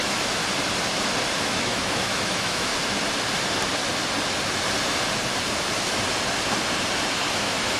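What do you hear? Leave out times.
The steady rush of South Falls, a tall waterfall plunging in a single drop into its pool.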